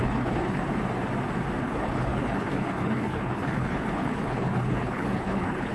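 Steady background hiss with a constant low hum, unchanging throughout: room noise picked up by the microphone.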